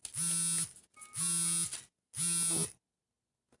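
Three loud electric buzzes of about half a second each, evenly spaced and steady in pitch, each sliding briefly up as it starts and down as it stops.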